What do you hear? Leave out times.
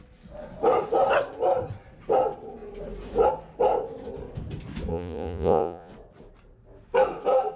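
Canine vocalizing: clusters of pitched yips and whines.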